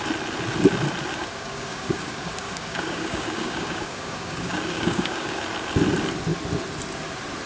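Underwater sound of a scuba diver's regulator breathing: a hissing draw on each inhale, alternating every couple of seconds with bubbly rumbles as the diver exhales.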